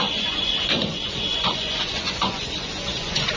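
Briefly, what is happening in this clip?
Steel ladle clanking and scraping against a wok as egg fried rice is stir-fried.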